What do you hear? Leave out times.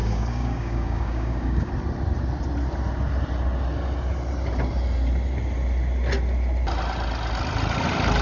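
Diesel engines running with a steady low rumble: a Hyundai Robex 1300W wheeled excavator loading earth and a tractor pulling a loaded trolley.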